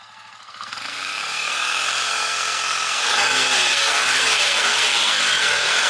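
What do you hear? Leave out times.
Four-stroke Honda CRF trail bike engine revved hard, its pitch climbing and dipping repeatedly as the throttle is worked to get the bike over an obstacle on the trail.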